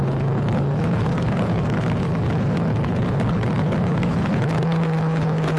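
Loud engines of two drag racing cars at the start line, a steady low drone that steps up in pitch about four and a half seconds in as the cars launch.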